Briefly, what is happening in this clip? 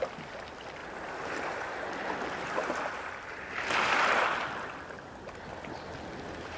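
Waves washing in on a shore.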